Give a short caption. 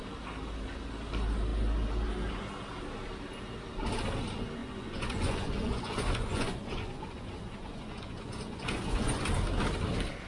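Cabin noise of a moving bus.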